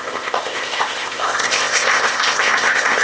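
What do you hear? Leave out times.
A tiny pot of stew simmering with a steady crackling bubble, while a small wooden spoon stirs and scrapes against the enamel pot.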